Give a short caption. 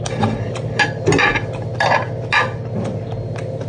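Metal spoon and metal chopsticks clinking against bowls and dishes while eating.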